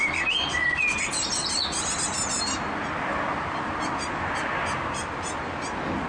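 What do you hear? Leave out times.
Great tits calling in four bursts of high chirps and fast ticking calls: newly fledged young begging to be fed by a parent.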